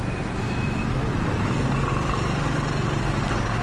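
Road traffic: a motor vehicle engine running steadily, a little louder in the second half.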